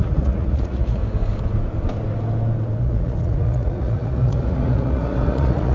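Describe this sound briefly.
APtrikes125 mini jeep driving, its small engine running steadily.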